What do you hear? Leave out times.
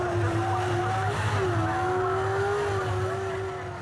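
A speedway race car's engine running hard, its pitch wavering up and down as the driver works the throttle, with tyre noise from the car sliding on the dirt.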